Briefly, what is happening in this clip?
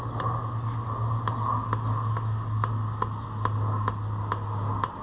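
A steady low mechanical hum whose pitch shifts slightly now and then.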